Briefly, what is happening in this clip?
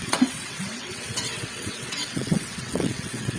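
Metal spatula scraping and clinking against a metal wok while stirring cubed raw chicken in hot oil, about five sharp scrapes over a steady sizzle of frying.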